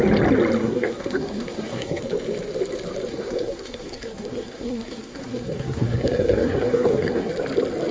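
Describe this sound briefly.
Scuba diver breathing through a regulator, recorded underwater.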